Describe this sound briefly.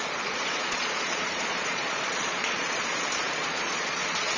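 Steady rain falling on sheet-metal roofing and concrete paving, many fine drop ticks over an even hiss, with a stream of runoff from a roof downspout splashing onto the pavement.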